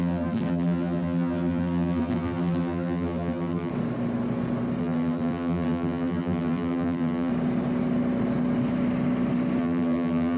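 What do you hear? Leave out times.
Fiat 126p's rear-mounted air-cooled two-cylinder engine running at a steady highway cruise, heard from inside the cabin as an even, unchanging hum over road noise.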